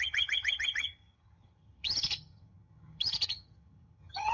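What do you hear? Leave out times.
White-rumped shama singing loud, rapid trilled phrases.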